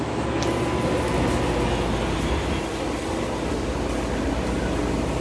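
Passenger elevator car travelling upward, heard from inside the cab: a steady low rumble and hum of the ride.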